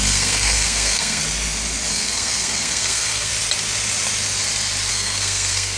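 Marinade sizzling as it is spooned over a side of salmon on a cedar plank in a hot charcoal oven, a steady high sizzle, with a few sharp clicks about a second in, near four seconds and near the end.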